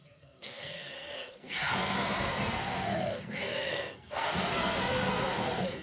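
A person blowing hard on the glowing embers of a wood fire to get the kindling to catch: a softer blow, then two long, strong breaths with short pauses between them.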